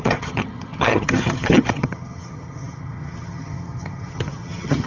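Handling noise of a phone held up against a cat and its fleece bed: a few short rustles, the loudest about a second and one and a half seconds in, over a steady low hum.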